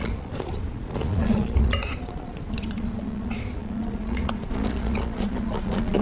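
Metal spoon and fork clinking and scraping against a ceramic plate of rice and a bowl of soup: a string of sharp clicks, the loudest about one and a half seconds in.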